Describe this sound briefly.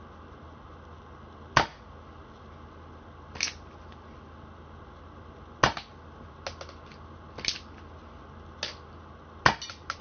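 Tokyo Marui SAA .45 Artillery gas airsoft revolver test-fired through a chronograph.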